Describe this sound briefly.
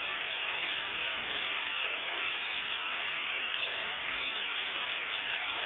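Steady static hiss from a Sangean ATS-909X portable shortwave receiver in single-sideband mode on 28.550 MHz in the 10 m amateur band: band noise on an empty channel between transmissions.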